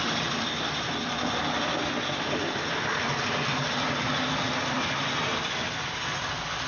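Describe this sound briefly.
Mainline 00-gauge model train running on the layout track.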